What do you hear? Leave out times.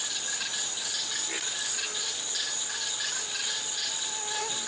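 Steady night chorus of crickets and other insects, a dense high trill with an even, rapid pulse.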